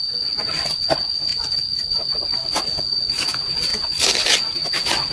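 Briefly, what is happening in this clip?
Insects keep up one steady, unbroken high-pitched buzz outdoors. Over it come scattered light knocks and rustles of handling.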